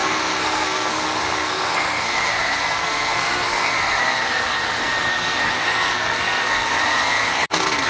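Table saw running steadily while a crosscut sled carries a glued-up walnut and maple board through the blade; a high whine sags slightly in pitch and dips again briefly near the end as the blade cuts. The sound cuts out for an instant about seven and a half seconds in.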